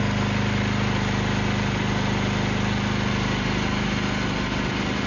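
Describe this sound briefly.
AGT MX15R mini excavator's engine idling steadily while it warms up, with the newly fitted cooling fan running quietly behind the rear grille.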